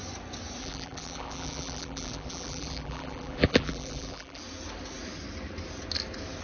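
Aerosol can of primer spraying with a steady hiss. Two sharp clicks a little under three and a half seconds in.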